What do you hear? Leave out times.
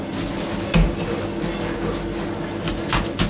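Mantı dough being handled on a countertop as it is shaped from a ball into a log.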